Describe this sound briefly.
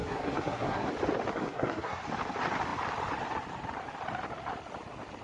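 Motorcycle engine accelerating up through the gears, with heavy wind rushing over the microphone.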